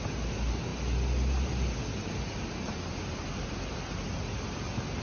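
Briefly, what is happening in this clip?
Steady, even outdoor hiss with no distinct events.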